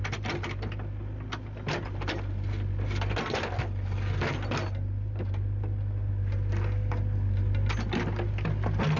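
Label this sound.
excavator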